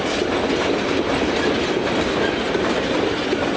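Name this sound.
freight train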